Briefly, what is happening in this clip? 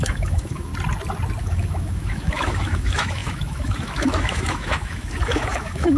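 Light splashing and trickling water as a wet cast net is gathered up by hand out of shallow water, with scattered small splashes and drips.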